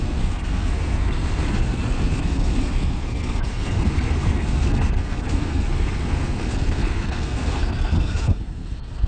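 Freight train of empty boxcars rolling past close by: a steady rumble of steel wheels on rail with scattered clanks and a faint high ringing. The sound cuts away near the end.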